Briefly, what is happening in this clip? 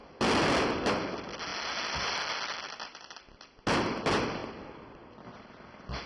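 Fireworks firing in a very loud, dense barrage of rapid bangs and crackles.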